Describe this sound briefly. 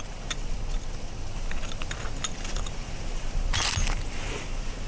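Metal knife blade scraping and prying in stony soil.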